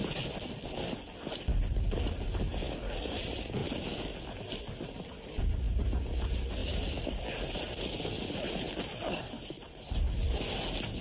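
Footsteps through snow and brushing past bare branches and twigs, irregular crackles and rustles. Wind on the microphone comes and goes as a low rumble in long stretches.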